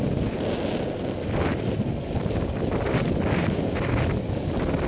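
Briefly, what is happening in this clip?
Wind rushing over the microphone of a camera mounted on a moving motorcycle, mixed with the noise of the bike running along an off-road track.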